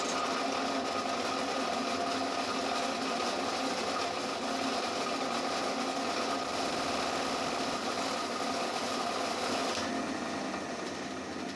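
Benchtop drill press running steadily with a motor whine as a small twist bit drills pin holes through a walnut knife handle and its saw-blade steel blade. The higher part of the sound drops away about nine and a half seconds in.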